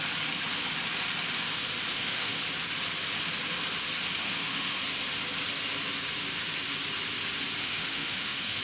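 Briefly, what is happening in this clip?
N-scale model trains running through a staging yard and helix.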